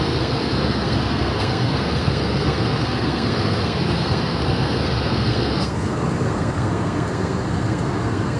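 Steady rumble and rushing noise of a jet airliner heard from inside the cabin. The hiss thins out suddenly about six seconds in.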